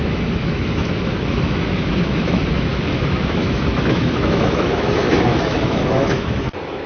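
Steady rumble and clatter of a moving walkway (travelator) running, mixed with the general noise of a busy airport terminal. It cuts off abruptly near the end to quieter room noise.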